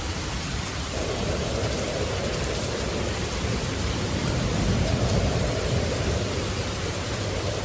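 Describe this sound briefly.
Steady heavy rain with thunder rumbling several times.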